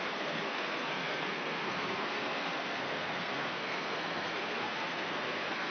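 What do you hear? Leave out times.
Mountain creek tumbling over small rock cascades: a steady, even rush of running water.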